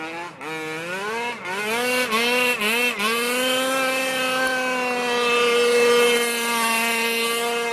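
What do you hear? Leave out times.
HPI Baja 5T RC truck's 26cc two-stroke engine with a DDM v2 tuned pipe, revving hard.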